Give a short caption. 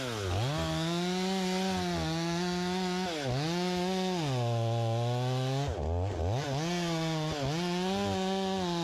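Two-stroke chainsaw running hard while cutting a dry cedar tree.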